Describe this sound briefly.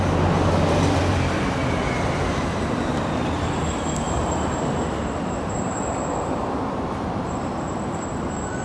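Road traffic on a busy city street: cars and trucks driving past in a continuous noise.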